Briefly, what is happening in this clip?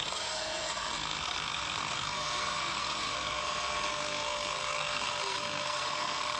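Milwaukee cordless angle grinder running steadily with its cutting disc pressed into a boat captain's chair's metal pedestal tube, cutting through it: a loud, even grinding with a steady high whine.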